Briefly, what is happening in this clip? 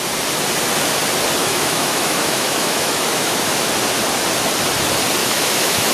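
Thin waterfall spilling down a rock face into a shallow pool: a steady, even rush of falling water.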